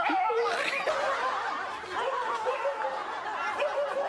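Several people laughing together, their voices overlapping. The laughter starts just after the beginning and carries on throughout, typical of a laugh track laid over a comedy clip.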